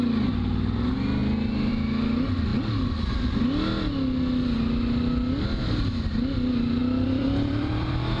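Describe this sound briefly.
2011 Yamaha R1's crossplane inline-four with a K-Factory titanium race exhaust, under way.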